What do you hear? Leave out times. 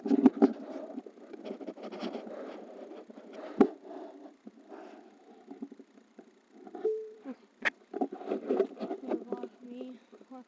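Phone microphone handling noise as the phone swings in a walker's hand.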